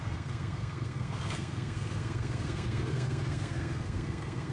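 Small motorcycle engine running steadily close by, a low pulsing rumble, with a single sharp click about one and a half seconds in.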